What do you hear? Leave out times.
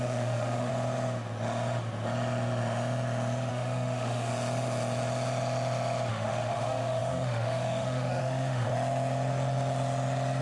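Diesel engine of a lifted Dodge Ram mud truck held at high, steady revs under full throttle as the truck churns through deep mud.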